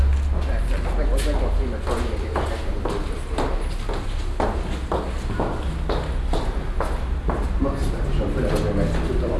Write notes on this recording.
steps and voices in a narrow old house passage, international city scapes and social ambiences